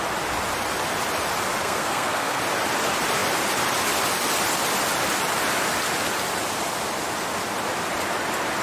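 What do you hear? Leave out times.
Wind blowing across a field of grass and flowers.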